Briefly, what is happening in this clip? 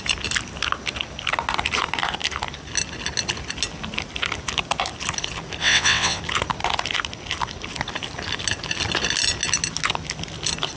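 A dog crunching and chewing dry kibble from a plate close to a microphone, in many irregular crisp crunches.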